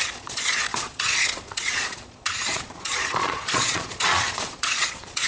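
Repeated scraping, rustling handling sounds, about two a second, as coarse salt is scooped and rubbed between napa cabbage leaves to salt them for kimchi.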